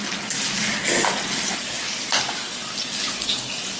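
A person slurping and eating noodles with chopsticks: a wet, noisy slurp with a few short clicks, the sharpest a little over two seconds in.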